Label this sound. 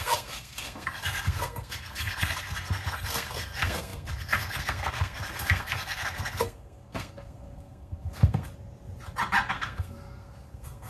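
rubbing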